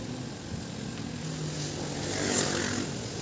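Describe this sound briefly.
Road traffic: vehicle engines running steadily.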